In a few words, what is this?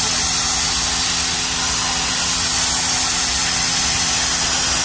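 pressure washer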